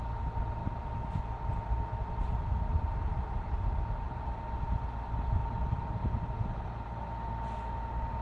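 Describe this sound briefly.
Diesel engine of a tracked sugarcane harvester running steadily, a low rumble with a steady high whine over it.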